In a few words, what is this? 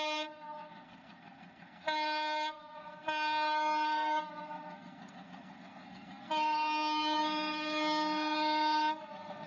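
diesel locomotive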